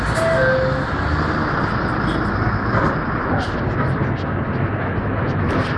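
Steady engine and road noise heard from inside a moving city bus.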